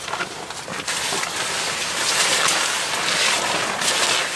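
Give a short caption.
A large tarp rustling and flapping in gusty wind as it is handled, with the wind rushing, in a run of irregular crackles.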